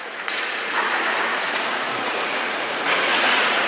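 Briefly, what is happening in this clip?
Ice hockey rink noise during play.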